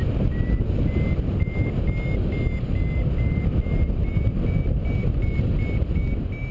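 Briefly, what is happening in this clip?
Heavy wind rushing over the microphone, with a paragliding variometer beeping steadily on top, its pitch drifting up and down as the climb rate changes, the sign that the glider is climbing in lift.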